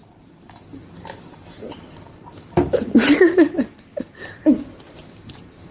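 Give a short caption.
A boy's short wordless vocal sounds.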